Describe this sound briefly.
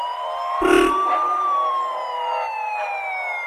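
A siren sound opening a drill beat.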